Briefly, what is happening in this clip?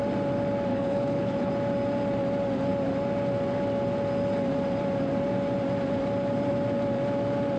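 Caterpillar 140G motor grader's diesel engine running steadily as the machine travels, with a steady high whine over the engine note.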